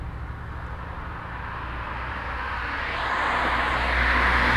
rodershausen, motorbike and car
At the main street that ist leading through the village. A motorbike and a car passing by.
Rodershausen, Motorrad und Auto
Auf der Hauptstraße, die durch das Dorf führt. Ein Motorrad und ein Auto fahren vorbei.
Rodershausen, motocyles
Sur la rue principale qui traverse le village. Une moto et une voiture qui passent.